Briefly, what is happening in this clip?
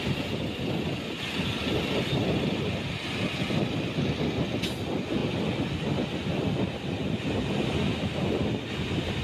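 Street traffic heard from a moving motorbike: steady engine and road noise mixed with wind rush on the microphone, with vehicle horn toots.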